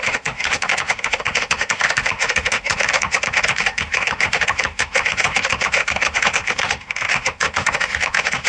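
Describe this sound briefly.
Typing on a mechanical keyboard: a rapid, unbroken stream of key clicks.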